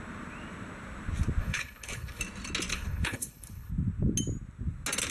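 Metal clanking and knocking of hand tools and bolts worked against a tractor's cast housing: a run of sharp, irregular strikes starting a little over a second in, one ringing briefly. A steady rush of wind on the microphone comes before them.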